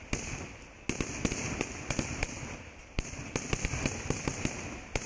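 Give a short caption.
Vedikkettu (Kerala temple fireworks) barrage.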